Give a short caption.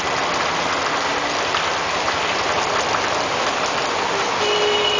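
Heavy monsoon rain pouring down onto open ground, a steady, unbroken hiss.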